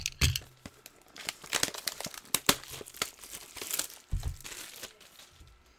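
A shrink-wrapped cardboard hobby box of baseball cards being unwrapped and torn open by hand, with the plastic wrap crinkling and tearing in a run of sharp crackles. Low thumps of the box being handled against the table come near the start and again about four seconds in.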